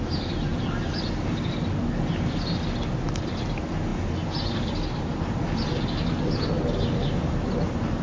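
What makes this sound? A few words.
bird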